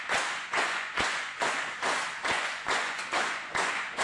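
Audience clapping in unison to a steady beat of about two and a half claps a second, each clap echoing in the hall, urging on a weightlifter as she steps up to the bar.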